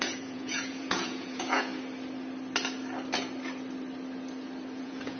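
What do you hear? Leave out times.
Chopped okra frying in a steel kadhai and stirred with a steel ladle: a few sharp clinks of ladle on pan early on.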